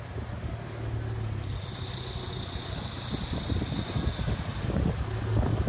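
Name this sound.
miniature train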